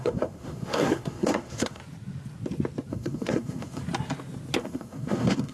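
Irregular light clicks and knocks, about eight or nine, from hands working the small rain-cover box over the solar panel's plug connection.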